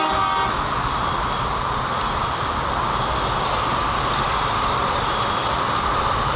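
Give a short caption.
Distant twin-engine jet airliner on its takeoff run and climb-out, a steady roar of jet noise.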